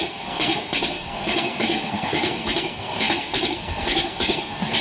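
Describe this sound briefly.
Indian Railways express train passing at speed.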